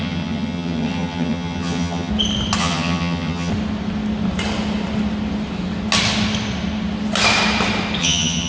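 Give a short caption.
Badminton rackets striking the shuttlecock in a rally.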